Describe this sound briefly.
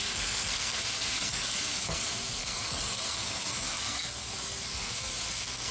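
Chuck eye steak sizzling in a hot pan with garlic, herbs and freshly added butter melting in: a steady frying hiss with a few sharp little pops and spatters.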